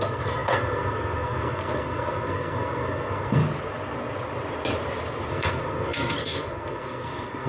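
A metal spoon clinking against a kadhai a few times as a little oil is added to the heated pan, with the loudest pair of clinks about six seconds in and a soft knock near the end.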